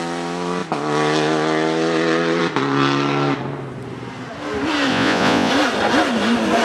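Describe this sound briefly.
Rally cars at full throttle on a tarmac stage, one car after another: the engines rev up, drop in pitch at each gear change and climb again, with the sound switching from one car's pass to the next a few times.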